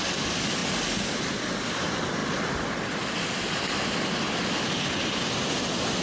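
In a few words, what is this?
ocean waves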